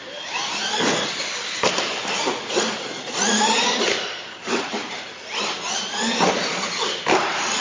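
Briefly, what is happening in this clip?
Radio-controlled monster truck's electric motor whining as it revs up and down. Several sharp knocks come as the truck hits the ramps and lands on the concrete floor.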